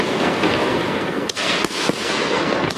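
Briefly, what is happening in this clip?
Aerial fireworks display in full barrage: many sharp bangs of bursting shells and cakes, packed close together over an unbroken noise of bursting effects.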